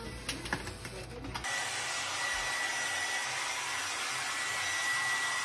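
A hand-held hair dryer blowing steadily, with a thin high whine over the rush of air, cutting in about two seconds in after a short stretch of clicking.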